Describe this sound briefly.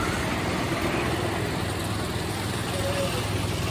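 Wooden roller coaster train running over its track, a loud low rumble that carries on with shifts in level.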